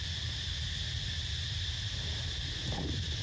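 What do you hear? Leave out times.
Steady high-pitched insect drone of a tropical forest, with a low rumble underneath.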